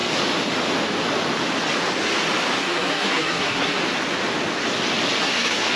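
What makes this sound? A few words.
ocean waves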